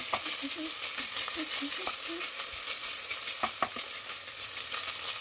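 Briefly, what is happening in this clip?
Bacon sizzling and crackling as it fries in a pan while being stirred, with a few sharp knocks of the utensil against the pan.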